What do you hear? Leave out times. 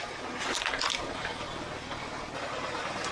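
Plastic toys cracking and snapping under a car tyre on asphalt.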